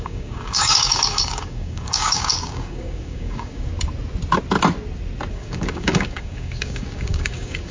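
Hard plastic toy guns handled in the hand: two short bursts of rapid plastic clicking and rattling about a half and one and a half seconds in, then a single sharp click about four and a half seconds in.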